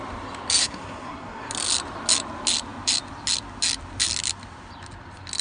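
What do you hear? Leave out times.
A brand-new Craftsman 120-tooth 3/8-inch drive ratchet with a socket on it: a couple of sharp clicks as the socket snaps on.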